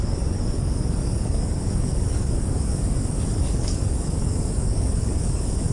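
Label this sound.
insects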